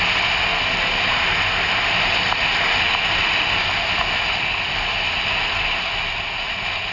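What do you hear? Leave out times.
Steady rush of wind and road noise from a touring motorcycle riding at speed, engine and tyres under the wind.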